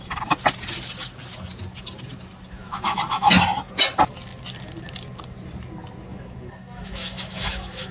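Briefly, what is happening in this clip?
Kitchen work on a wooden cutting board: soft scraping as egg salad is spread on bread slices with a wooden spoon.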